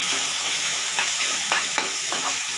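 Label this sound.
frying pan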